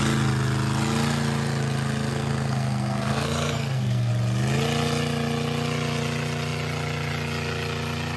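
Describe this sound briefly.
Mega mud truck's engine running hard at steady revs as it pushes through deep mud on tractor-tread tires.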